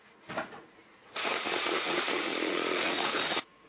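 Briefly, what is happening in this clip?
Eggs being beaten in a stainless steel mixing bowl.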